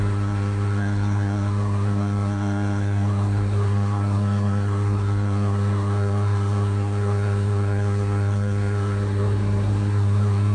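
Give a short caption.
Airboat's engine and air propeller running at a steady pace: a loud, constant drone with a strong low hum.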